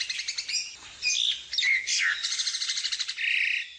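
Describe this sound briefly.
Myna (sáo đen) calling: a long, varied stream of harsh chattering and whistled notes, broken by short pauses.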